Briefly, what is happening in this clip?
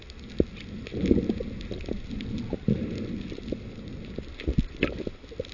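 Muffled water noise and irregular knocks and clicks heard through an underwater camera housing as a freediver goes under and fin-kicks.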